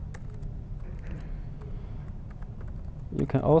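Laptop keyboard keys being typed: a few scattered, unevenly spaced clicks.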